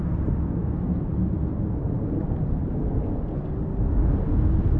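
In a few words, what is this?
wind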